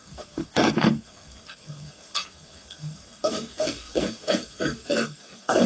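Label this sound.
plate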